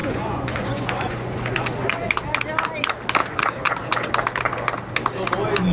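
Scattered hand claps from spectators, several a second for about three and a half seconds, over faint crowd voices and a low steady hum.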